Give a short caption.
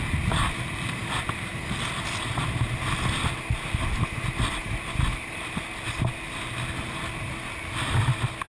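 Kawasaki KFX700 quad's V-twin engine running at a steady pace.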